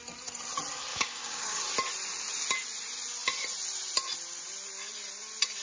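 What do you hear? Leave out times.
Steel spoon knocking and scraping in a metal pan as a hot ghee-fried onion tempering is mixed into mashed drumstick leaves and moong dal.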